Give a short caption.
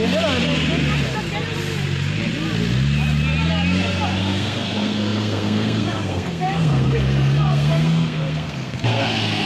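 Off-road racing jeep's engine revving hard on a dirt course.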